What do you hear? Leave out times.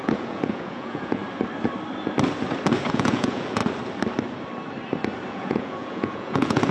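Large aerial fireworks display: a dense, unbroken run of shell bursts, bangs and crackling.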